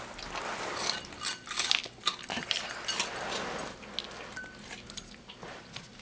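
A dachshund crunching and chewing freeze-dried meat treats: a quick string of sharp crunches that thins to a few fainter clicks about four seconds in.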